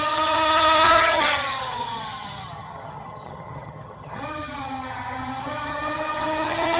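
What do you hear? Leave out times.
Nitro RC car's small glow-fuel engine running hard on a trial run after needle tuning, revving up and dropping back over and over in a high buzzing whine. In places the throttle is blipped in short choppy bursts.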